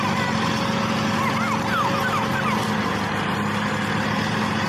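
Tractor engine running steadily at an even pitch, with a few short high chirps between about one and a half and three seconds in.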